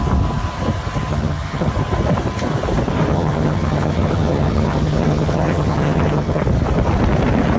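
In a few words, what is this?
wind noise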